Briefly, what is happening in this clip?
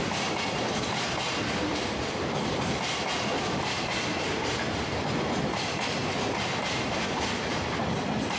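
Koki container flat wagons of a JR Freight train rolling through without stopping.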